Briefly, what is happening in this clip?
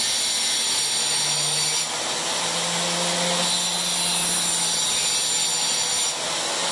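Angle grinder with a toothed wood-cutting blade, mounted in a sliding mitre stand, switched on suddenly and run while cutting through a pine board. Its whine shifts in pitch several times as the blade is fed into the wood.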